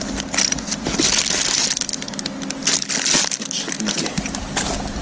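A cardboard box being opened by gloved hands, its flaps and the plastic bag inside rustling and crinkling irregularly.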